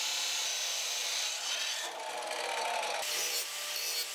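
Abrasive cutting wheels grinding through steel angle iron: an abrasive chop saw first, then a handheld angle grinder, with the sound changing abruptly twice as the cuts switch.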